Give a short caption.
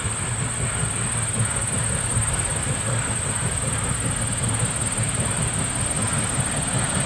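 Crickets chirring steadily in the grass, one unbroken high-pitched note, over a faint low rumble.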